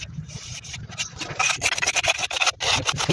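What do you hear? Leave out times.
A hand tool scraping along fresh cement plaster beside a straight edge, cutting groove lines into the wall render in repeated uneven strokes.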